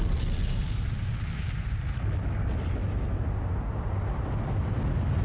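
A large explosion's long, deep rumble: a dense, steady low rumble with a hiss on top that slowly thins out.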